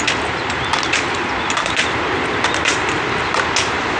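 A dozen or so sharp clicks and clacks at uneven spacing, from inline alpine slalom skaters' poles striking the asphalt and the slalom gates, over a steady faint hiss.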